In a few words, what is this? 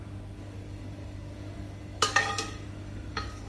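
spoon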